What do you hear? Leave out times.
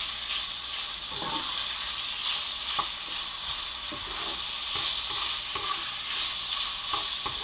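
Chopped chicken and garlic sizzling in oil in a hot frying pan, with a spatula scraping and tapping the pan as the pieces are stirred.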